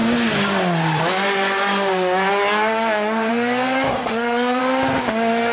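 Peugeot 207 rally car's engine at full race revs through a hairpin. The note drops about half a second in, then climbs steadily as it accelerates away, with two short sharp cracks near the end.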